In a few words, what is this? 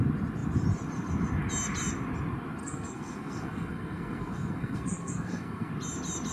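birds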